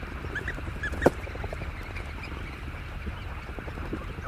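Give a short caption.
Eurasian oystercatchers calling at a roost: a constant hubbub of faint calls over a low rumble.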